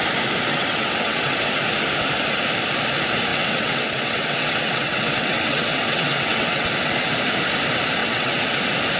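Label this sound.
blowtorch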